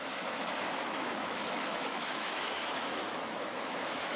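Double-stack intermodal freight train's well cars rolling past close by: a steady rushing roar of steel wheels on rail, swelling to its loudest about halfway through.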